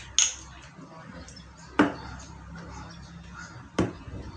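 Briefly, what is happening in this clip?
Two enamel metal mugs clinking together, a short ringing clink.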